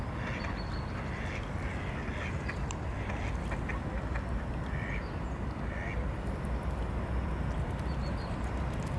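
Mallard ducks quacking in short calls, mostly in the first two-thirds, over a steady low background rumble.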